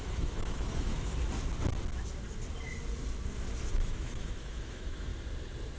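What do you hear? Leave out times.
Steady low rumble of an R179 subway car running along the track, heard from inside the car.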